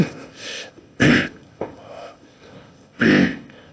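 A man coughing in three sudden bursts, about one and then two seconds apart, while he smokes.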